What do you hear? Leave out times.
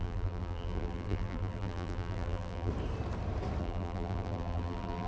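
Outdoor street ambience: a steady low rumble of traffic and wind on the microphone, with faint voices and footsteps of passers-by.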